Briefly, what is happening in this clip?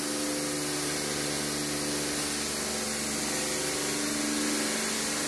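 Water jets spraying in an automatic tunnel car wash, a steady hiss over the hum of the wash machinery's pumps and motors.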